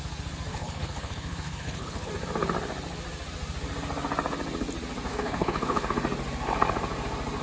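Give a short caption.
Helicopter flying close by, out of sight: its rotor and engine make a steady, continuous drone.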